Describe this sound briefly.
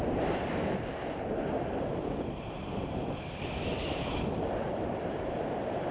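Wind from the paraglider's flight rushing over the camera microphone: a loud, steady, low rumbling buffet.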